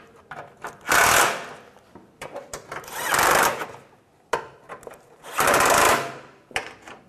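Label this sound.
power drill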